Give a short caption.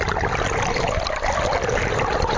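Water rushing and splashing along the side of a moving boat, close to the microphone, loud and steady.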